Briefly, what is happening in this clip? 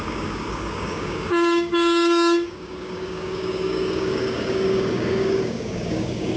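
Passenger bus driving past on a road, its engine and tyre noise growing louder as it approaches.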